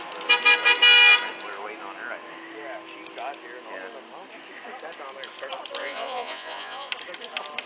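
Vehicle horn honking about half a second in: three short toots and then a longer blast.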